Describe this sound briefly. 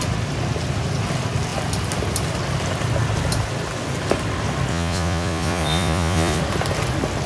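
Steady motorbike-traffic rumble with scattered sharp clicks from kitchen scissors snipping crisp fried chicken skin.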